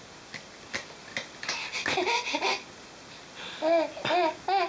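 Baby giggling in a run of about five short pitched bursts in the second half, after a brief babbling sound about two seconds in. A few light clicks come before it.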